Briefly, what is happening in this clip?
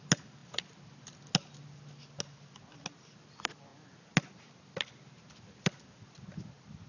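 A basketball being batted and bounced by a border collie at play.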